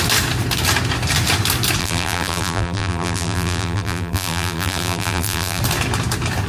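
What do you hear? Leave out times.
Turkey burgers frying in a pan, crackling with rapid irregular pops over a steady low hum.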